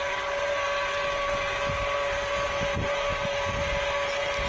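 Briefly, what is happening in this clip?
Motor of a radio-controlled model boat running steadily on the water, a high whine that settles slightly lower in pitch early on. Low thuds of wind buffet the microphone.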